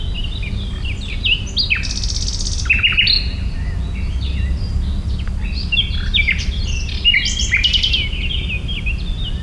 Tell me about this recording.
Recorded in a forest near small valley. Recorded with ZOOM H5 and LOM Uši Pro, Olson Wing array. Best with headphones.